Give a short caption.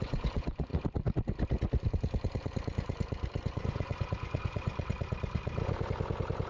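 A 200cc, 7.5-horsepower single-cylinder four-stroke general-purpose engine.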